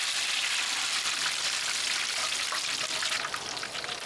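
Battered food deep-frying in hot oil: a loud, dense sizzle that thins out about three and a half seconds in to a lighter popping crackle.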